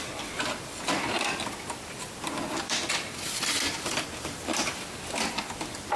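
Plastic snap clips of a Toshiba Satellite C655D laptop's screen bezel clicking loose as the bezel is pried off with a pick: a dozen or so sharp, irregular clicks and snaps.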